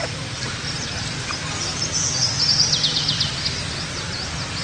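Outdoor ambience: a steady low rumble with faint high chirps, and a short fast trill from about two to three and a half seconds in.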